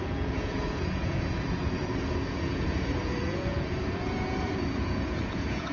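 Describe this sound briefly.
Freight train of tank cars and boxcars rolling past: a steady rumble of steel wheels on the rails.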